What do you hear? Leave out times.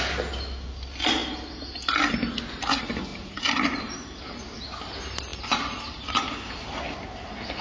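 Gorilla chewing sweet potato close to the microphone: irregular wet crunches, lip smacks and clicks, a few of them sharp and loud, over a low steady hum.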